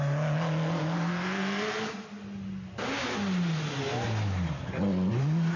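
Single-seater racing car engine under load, its revs climbing steadily; it cuts off abruptly about two and a half seconds in. A second single-seater's engine then follows, its revs dropping steeply and rising again twice as it comes through the bend and pulls away.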